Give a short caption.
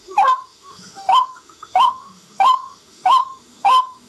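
White-breasted waterhen calling.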